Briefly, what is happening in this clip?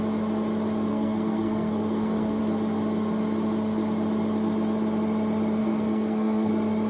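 A steady electrical hum made of several even tones.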